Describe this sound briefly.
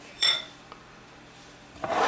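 Wire whisk stirring a liquid mixture in a glass bowl with light, rapid ticks.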